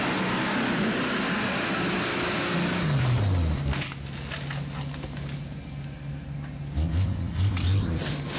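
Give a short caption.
Off-road 4x4 truck engine revving hard close by.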